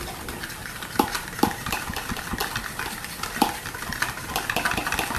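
A utensil stirring a runny homemade banana, egg and yogurt mixture in a bowl, with irregular clinks and scrapes against the bowl and a few louder knocks.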